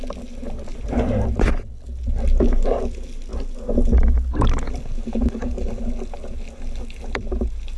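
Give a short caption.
Underwater sounds of spearfishing.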